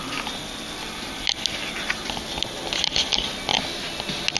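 Handling noise: scattered light clicks and taps from a hand-held camera and an air rifle being moved about, with a quick pair of sharper clicks near the end.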